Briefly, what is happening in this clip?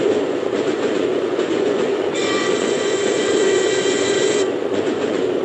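LMS Class 5 steam locomotive running at speed, heard from the footplate as a steady rushing noise.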